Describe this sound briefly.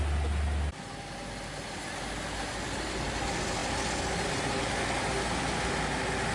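Diesel truck engine pulling uphill with a strong low rumble, over a hiss of traffic on the wet road.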